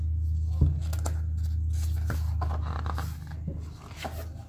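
Pages of a large picture book being turned and handled: a few short paper rustles and flaps over a steady low hum.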